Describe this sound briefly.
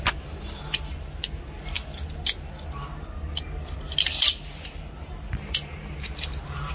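Filler paste being mixed and spread with a plastic spatula and putty knife.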